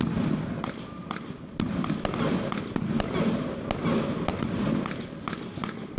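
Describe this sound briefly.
Fireworks, rockets and aerial shells, going off together: a dense, irregular string of sharp bangs and pops over a continuous low rumble of more explosions.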